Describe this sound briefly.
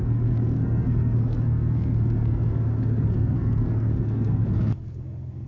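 Car engine and road rumble heard from inside a moving car. It changes abruptly in level and tone several times.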